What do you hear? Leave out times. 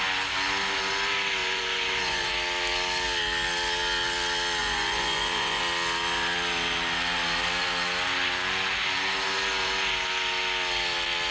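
Speedway bike's 500cc single-cylinder methanol engine running hard on the throttle, its note rising and falling repeatedly through the straights and bends.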